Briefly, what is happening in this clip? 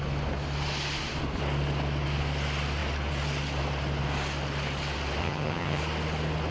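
Wind buffeting the microphone over choppy water, with waves splashing against a moving boat. A steady low drone of a motorboat engine runs underneath.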